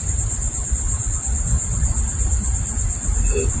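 Insects, crickets by the sound of it, singing in a steady high-pitched chorus that pulses rapidly, over a low steady rumble.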